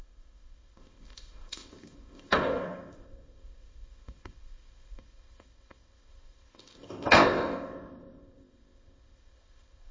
Sound effects > Objects / House appliances
Bomb shelter door closing
In the basement of our apartment building, there is a bomb shelter with heavy metal doors, kind of like submarine doors. This is the sound of it closing.
shelter, doors, opening, door, metal, heavy, closing